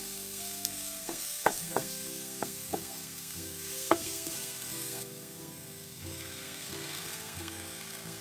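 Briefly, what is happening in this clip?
Food sizzling as it fries in a pan.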